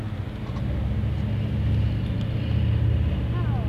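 Steady low engine-like rumble, growing a little louder about a second in, with a brief falling call near the end.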